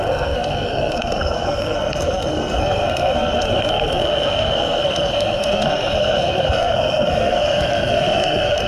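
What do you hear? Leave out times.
Underwater sound picked up by a submerged action camera.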